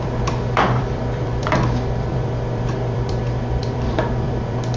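A few light, scattered taps or clicks, the loudest about a second in and just before two seconds, with fainter ones later, over a steady low hum.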